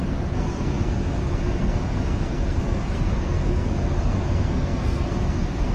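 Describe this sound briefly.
Steady hiss of the cockpit air conditioning.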